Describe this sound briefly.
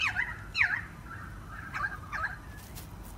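A series of short, high animal calls.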